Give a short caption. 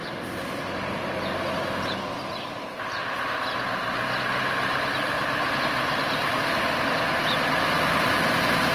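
Scania V8 truck engine pulling a loaded semi-trailer away, its low engine note growing louder as the truck comes past and dropping off as it drives away.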